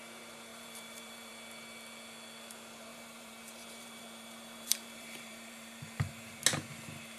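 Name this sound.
heat gun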